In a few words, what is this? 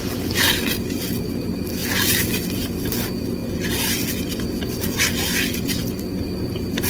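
trading cards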